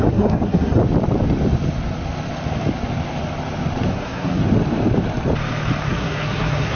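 John Deere 5050 tractor's diesel engine running steadily under load while its Shaktimaan rotavator churns a flooded paddy field, with wind buffeting the microphone. A little over halfway in, the engine sound becomes closer and steadier, with a clear low hum.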